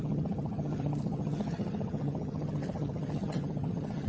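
Small boat engine running steadily with a fast, even beat, with a couple of faint light ticks.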